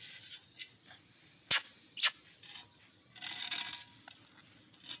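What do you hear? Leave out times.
Rose-ringed parakeets making harsh squawks and squeaky chirps in short bouts.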